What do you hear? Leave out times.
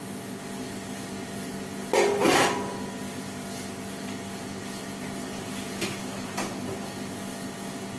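Dishwashing at a kitchen sink: stainless steel pots and bowls knocking and scraping.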